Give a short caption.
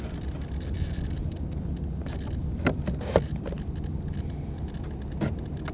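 Handling noise on a GoPro mounted on an RC helicopter: scattered clicks and knocks over a low steady rumble, with no motor or rotor running.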